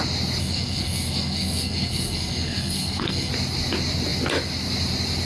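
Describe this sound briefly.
Scattered plastic clicks and knocks as a 3D-printed battery adapter with a USB converter is handled and fitted onto a Parkside 20V battery pack.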